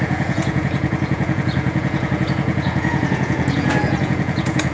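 Yamaha Mio Soulty scooter's single-cylinder engine idling steadily with a fast, even pulse.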